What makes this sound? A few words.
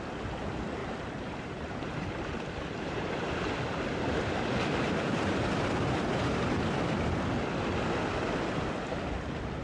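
sea waves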